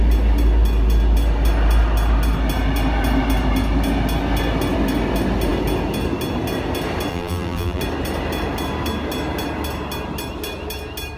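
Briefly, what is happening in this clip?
Level crossing bells ringing steadily while the N class diesel locomotive sounds its horn.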